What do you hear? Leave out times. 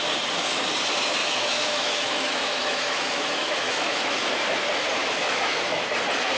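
JR Freight EF210 electric locomotive hauling a long freight train of tank wagons past at close range.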